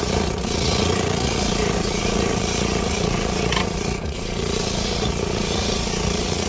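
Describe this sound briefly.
Coconut half rubbed fast against a ridged metal hand grater.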